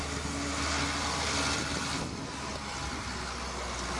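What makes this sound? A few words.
tractor engine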